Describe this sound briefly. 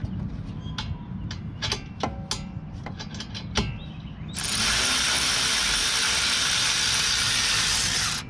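Sharp clicks of tools against metal.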